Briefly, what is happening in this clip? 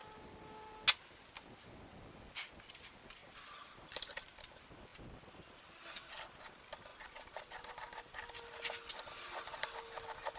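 Small metallic clicks and taps from fitting a piston and a threaded piston press tool into a brake caliper.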